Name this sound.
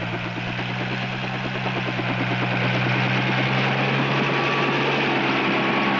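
helicopter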